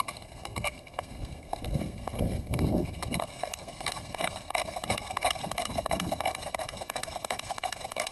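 Rapid clicking and tapping in step with a small terrier's trot, picked up by the camera strapped to its back, growing busier in the second half. A low rumble swells and fades about two seconds in.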